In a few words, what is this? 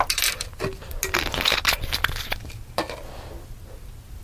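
rustling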